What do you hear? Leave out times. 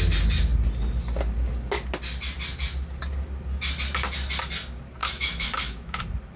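Plastic clicks and rattles of a Gama hair dryer's housing being handled and snapped back together, in irregular clusters.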